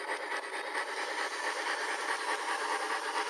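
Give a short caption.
G-scale model Shay locomotive running along garden-railway track toward the microphone, a steady mechanical running noise that grows slowly louder as it approaches.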